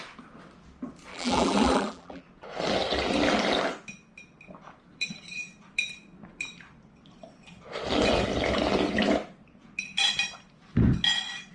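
A person slurping noodle-soup broth from a bowl in three long slurps, with chopsticks clinking against the glass bowl in between. A dull knock near the end.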